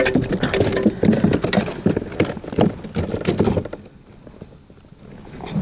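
Smallmouth bass thrashing on a plastic measuring board in a kayak: a rapid clatter of knocks and slaps for about four seconds, then a few softer thumps near the end.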